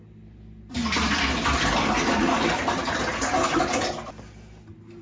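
Chicken stock poured in a steady stream from a large plastic measuring container into a stainless steel stockpot, starting about a second in and dying away a little past the four-second mark.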